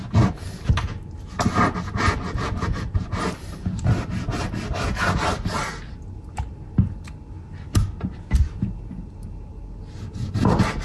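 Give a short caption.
Knife cutting pork belly on a chopping board. First comes a run of quick sawing strokes through the meat.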